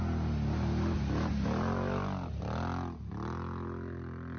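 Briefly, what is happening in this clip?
A motor vehicle's engine revving hard.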